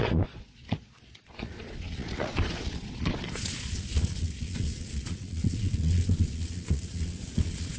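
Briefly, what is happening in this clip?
Dry scrub and brush burning in a wildfire, crackling with sharp irregular snaps over a rustling hiss.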